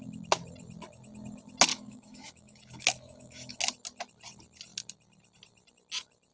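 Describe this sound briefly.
A machete striking a wooden pole.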